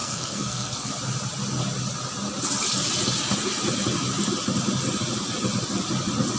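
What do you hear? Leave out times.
Palm-fruit fritter batter deep-frying in hot oil in a kadai: a steady sizzling hiss that swells several times as more batter goes into the oil.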